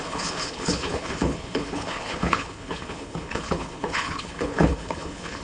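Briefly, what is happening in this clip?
Wooden spatula stirring chunks of lamb in a cooking pot: faint scattered scrapes and soft knocks against the pan.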